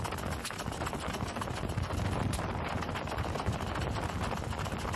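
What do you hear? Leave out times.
Mountain bike riding fast down a rough dirt track: rapid, irregular rattling and knocking of the bike and its mounted camera over bumps and gravel, over a steady low rumble of wind on the microphone.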